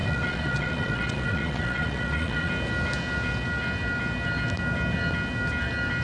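Level-crossing warning bell ringing fast and steadily at a railway crossing while its signal lights flash, over a low steady rumble.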